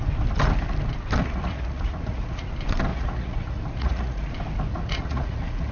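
Steady low rumble of a bicycle rolling along a paved path, picked up by a camera riding on the bike, with three sharp knocks as it jolts over bumps in the first three seconds.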